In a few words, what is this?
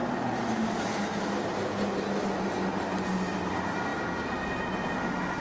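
ambulance siren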